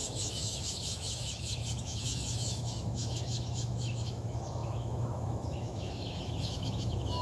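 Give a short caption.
Long-tailed finches chirping: a dense, rapid chatter of high calls over a low rumble.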